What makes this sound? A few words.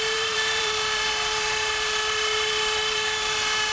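CNC router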